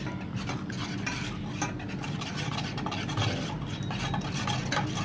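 Steel spoon stirring grape juice and cooked grapes in a stainless steel saucepan: steady liquid swishing, with a few light clinks of the spoon against the pan.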